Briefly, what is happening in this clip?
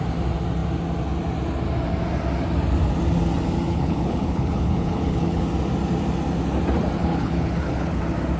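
Hitachi ZX290LC-5B excavator's Isuzu diesel engine running steadily.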